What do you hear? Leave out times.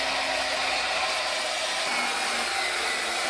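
Cordless brushless circular saw running and ripping a long straight cut through a sheet of MDF at a steady pitch.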